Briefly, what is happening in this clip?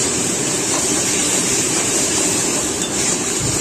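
Metal spatula stirring and scraping thick potato masala around a metal kadhai.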